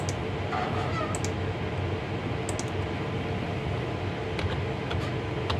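Mouse clicks and computer keyboard keystrokes: scattered sharp clicks in the first half, then a quicker run of key taps in the second half, over a steady background hum.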